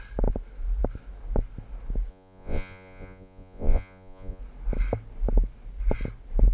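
Horse hoofbeats at a canter on turf, heard from a camera riding on the horse: rhythmic thuds and knocks with a heavy beat about once a second and lighter knocks between, over a steady low rumble.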